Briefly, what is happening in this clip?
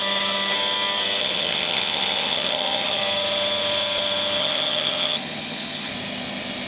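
CNC router spindle running at high speed while cutting a high-density polyethylene sheet: a steady high-pitched whine over the noise of the cut.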